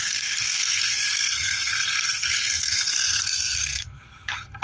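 Hand-pump pressure garden sprayer spraying foam through its nozzle: a steady hiss that cuts off about four seconds in, followed by a few short clicks.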